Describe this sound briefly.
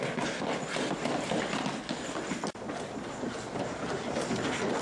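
Several people running on a hard hallway floor.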